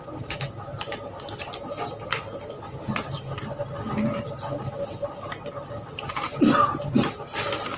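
Light clicks and taps of plastic toy cake pieces and a toy knife being handled by a small child. Near the end come a few short, loud sounds that are much louder than the clicks.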